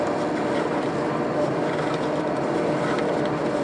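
A steady mechanical hum with several held tones, keeping an even level throughout.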